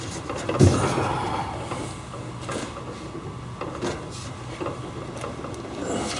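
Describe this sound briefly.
Knocks, thumps and scrapes of someone climbing out of a Sonex homebuilt aircraft's bare aluminium cockpit, hands and body pressing on the sheet-aluminium fuselage skin.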